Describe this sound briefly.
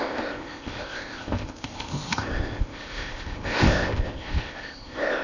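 Mountain bike riding over a leaf-covered dirt singletrack: tyres crunching through dry fallen leaves and the bike rattling over bumps in uneven surges.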